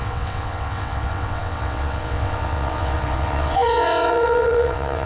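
Diesel freight locomotive approaching with a steady low engine rumble that slowly grows louder. About three and a half seconds in it sounds its horn in one loud blast of about a second.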